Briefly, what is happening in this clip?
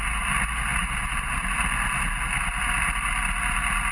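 Suzuki GSR600 inline-four motorcycle engine running at road speed under a steady rush of wind and road noise.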